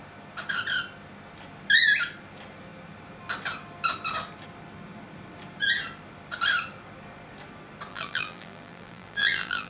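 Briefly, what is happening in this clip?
Cockatiel calling.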